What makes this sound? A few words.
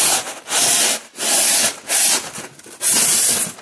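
packing foam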